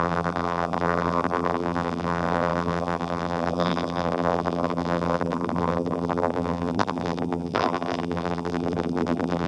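Tennis crowd murmuring steadily between points, with no commentary over it. Near the end come a few sharp knocks of racket on tennis ball as the set point is played.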